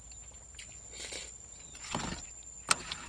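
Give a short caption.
A person eating khanom jeen rice noodles in curry sauce with fresh vegetables: irregular chewing and slurping noises.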